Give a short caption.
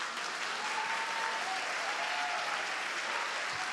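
A church congregation applauding.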